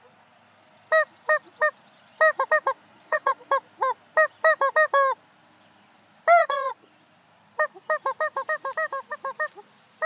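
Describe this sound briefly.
Yellow rubber chicken toy squeezed over and over: clusters of short, quick squawks with brief pauses between.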